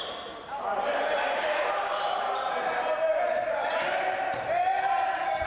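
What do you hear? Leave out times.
Basketball game in a gymnasium: a ball dribbling on the hardwood floor, with players' shouting voices, all echoing in the large hall.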